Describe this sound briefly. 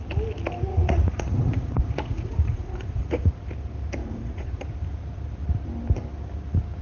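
Close-up eating sounds of a wrapped chocolate candy: scattered sharp clicks, lip smacks and chewing while the foil wrapper is handled at the mouth, with a little low humming murmur.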